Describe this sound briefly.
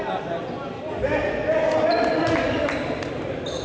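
A basketball bouncing a few times on a hardwood gym floor, sharp knocks that echo in the hall, over the murmur of people talking.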